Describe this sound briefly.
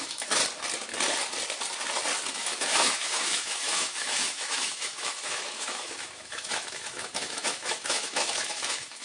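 A small snack bag of crushed mini Doritos crinkling and rustling as the crushed chips are shaken and poured out of it onto the casserole, a steady crackly rustle full of small crackles.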